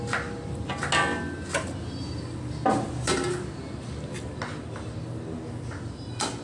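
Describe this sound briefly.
Metal spatula stirring food in a pan and knocking against its rim and sides now and then.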